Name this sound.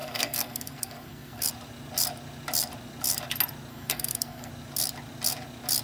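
ratchet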